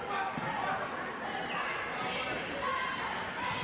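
Basketball bouncing on a gym's hardwood floor as a player dribbles it up the court, with spectators talking nearby in the echoing gymnasium.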